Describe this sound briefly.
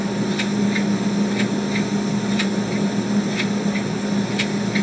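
Small quartz desk clock ticking steadily and evenly, over a steady low hum in the room.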